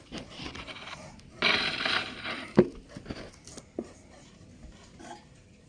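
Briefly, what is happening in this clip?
Graphite pencil drawing long strokes on paper.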